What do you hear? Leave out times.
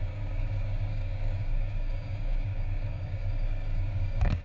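Air Tractor 402B's Pratt & Whitney PT6A turboprop running steadily on the ground, heard from inside the cockpit: a constant engine drone with a steady turbine whine.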